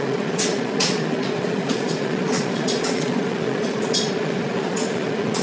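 Cockatoos' beaks chewing a toy and crunching pellets: scattered short, sharp clicks and crunches, the sharpest about half a second in and about three and a half seconds in, over a steady low hum.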